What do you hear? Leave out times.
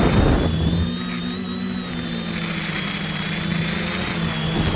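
Quadcopter's electric motors and propellers whirring as heard from its own onboard camera, the pitch wavering up and down as the throttle changes. Wind buffets the microphone in short gusts.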